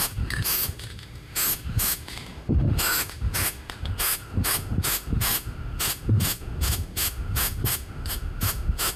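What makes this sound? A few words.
spray can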